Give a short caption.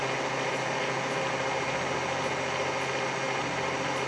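Stand mixer motor running steadily as it beats egg whites into meringue, with sugar being added gradually.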